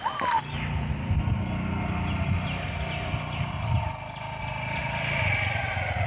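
Motor scooter's small engine running at a distance: a faint, steady low hum.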